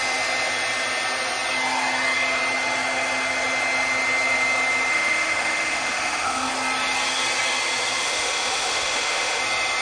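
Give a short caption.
Handheld hair dryer running steadily, blowing air with a thin high whine from its motor.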